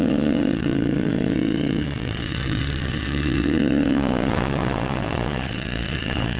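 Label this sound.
motorcycle engine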